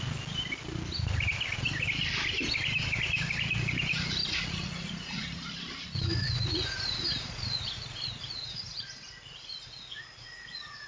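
Small birds chirping in several quick runs of short notes, then a series of repeated down-slurred calls, with a thin steady trill near the end. Under them is a low rumbling noise that swells sharply about six seconds in and then fades.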